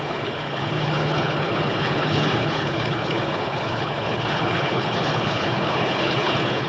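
Tanks and motorcycles driving: a steady, dense engine and track noise with a low hum. It drops away near the end.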